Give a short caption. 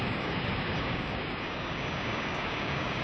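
Rushing water of shallow river rapids running over rocks: a steady, even rush that steps up and down in level a few times.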